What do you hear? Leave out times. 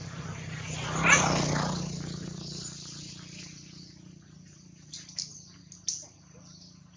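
Outdoor ambience with small birds chirping throughout.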